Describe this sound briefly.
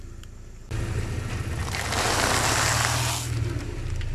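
A car rolling over objects and crushing them: several separate bouts of crackling and scraping over a steady low engine and tyre rumble, with one sharp crack late on.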